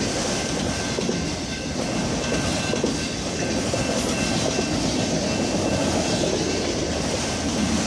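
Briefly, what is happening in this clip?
Autorack freight cars of a long freight train rolling past close by.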